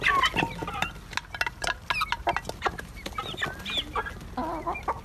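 Desi chickens clucking and calling in short bursts while feeding, with frequent sharp taps as they peck at a feeding bowl.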